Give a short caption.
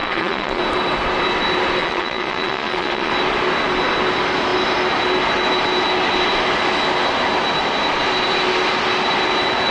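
Jet airliner engines at taxi power.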